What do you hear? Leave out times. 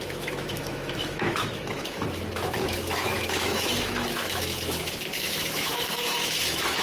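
Excavator engine running under an irregular clatter of knocks and clinks as demolition rubble breaks and falls.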